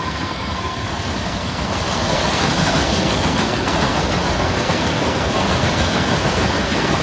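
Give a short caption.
Union Pacific diesel locomotive horn sounding for a grade crossing: a short blast.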